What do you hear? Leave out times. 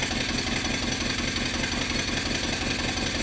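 Stuart Models S50 model mill engine running on compressed air, giving a steady, even beat of exhaust puffs and light mechanical clatter from the crank and crosshead. Its valve timing is set for slightly earlier admission just before top dead centre, which cushions the moving parts so it runs smoothly.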